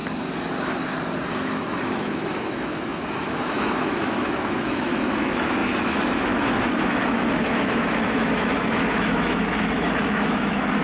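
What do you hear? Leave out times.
A formation of Nanchang CJ-6A and Yak-52 trainers, each with a nine-cylinder radial engine and propeller, flying overhead with their engines running together in a steady drone.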